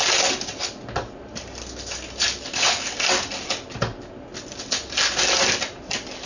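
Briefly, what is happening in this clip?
Shiny foil trading-card pack wrappers crinkling and being torn open by hand, with cards handled and flicked through between, in irregular bursts of crackling.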